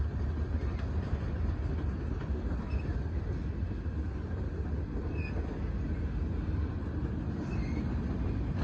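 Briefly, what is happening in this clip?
Freight train's covered hopper and autorack cars rolling past: a steady, heavy rumble of steel wheels on rail, with occasional faint clicks and brief high squeals from the wheels.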